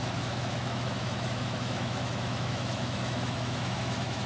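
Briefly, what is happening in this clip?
Oil drilling rig's heavy diesel engines and machinery running steadily: a loud, constant drone with a strong low hum that does not change.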